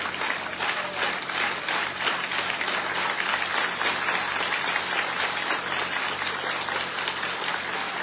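A large crowd applauding, with steady, dense clapping, over a low steady hum.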